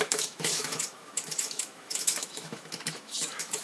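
Irregular light clicks and clatter from wire leads, alligator clips and small tools being handled on a workbench.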